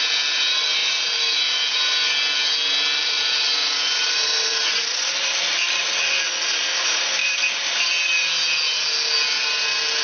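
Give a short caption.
DeWalt angle grinder cutting into the rusted steel frame of a 2005 Chevy Silverado.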